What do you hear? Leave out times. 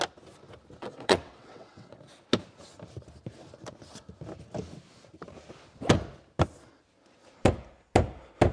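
Plastic interior side trim panel in a car footwell being fitted back, a series of sharp knocks and clacks at irregular intervals as it is pushed and hooked into place, with light rubbing of plastic in between.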